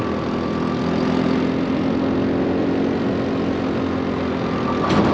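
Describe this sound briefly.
Rental go-kart running at race pace, heard onboard.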